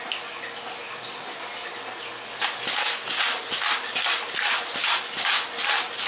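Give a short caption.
Hand pepper mill grinding black pepper.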